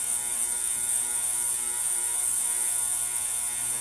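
Ultrasonic cleaner running mid-cycle: a steady buzz under a high hiss.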